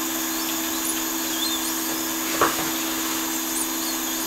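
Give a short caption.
Steady low electrical hum over a faint hiss.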